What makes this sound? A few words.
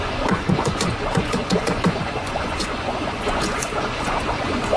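knocks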